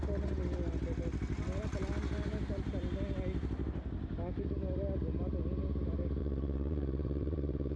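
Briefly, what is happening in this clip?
Kawasaki Ninja sport bike's engine running steadily at low revs while riding slowly through traffic.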